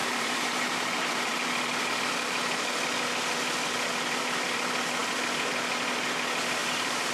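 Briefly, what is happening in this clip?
Fire truck engine idling steadily, a constant hum.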